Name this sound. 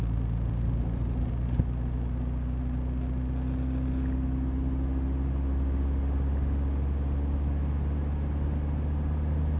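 car engine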